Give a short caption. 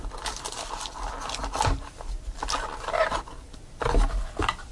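Trading-card box being unpacked by hand: cardboard inserts lifted out and foil-wrapped card packs handled and set down, a string of sharp knocks and taps with crinkling rustles between them.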